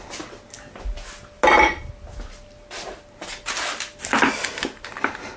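Crockery and kitchen utensils handled on a wooden worktop: one sharp knock a little under one and a half seconds in, then a cluster of clinks and knocks near the end.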